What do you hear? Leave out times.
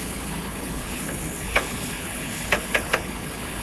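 JCB 3DX backhoe loader's diesel engine running steadily under digging work.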